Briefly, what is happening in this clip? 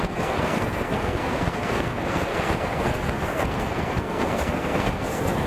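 Steady, loud wind noise buffeting the microphone of a camera on a moving motorcycle, a deep rumble with road noise mixed in.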